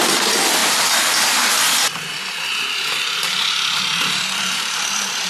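Battery-powered Plarail toy trains running on plastic track: a loud rattle of wheels and gears as one runs down a plastic slope, then, after a sudden cut about two seconds in, the quieter steady whir of another toy train's motor as it passes.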